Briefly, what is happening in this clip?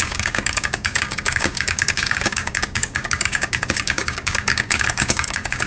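Typing on a Mekanisk Klippe mechanical keyboard with Salmon Alps switches, PBT dye-sub keycaps and a stainless steel plate: a dense, continuous clatter of key presses.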